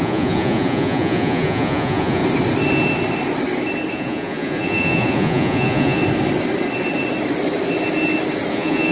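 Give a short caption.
Heavy road-construction machinery running steadily.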